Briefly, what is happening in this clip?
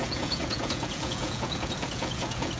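Belt-driven jaw crusher (Steinbrecher) running and crushing broken brick and stone, with loud sharp cracks several times as pieces break between the jaws. Underneath is the steady running of the engine that drives it.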